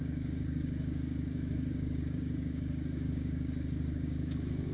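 Steady low mechanical hum from a VW Golf GTI fitted with Accuair air suspension, running as calibration of the suspension begins. A faint click about four and a half seconds in.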